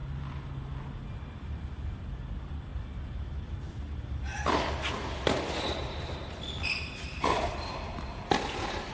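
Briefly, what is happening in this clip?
Tennis rally on an outdoor hard court.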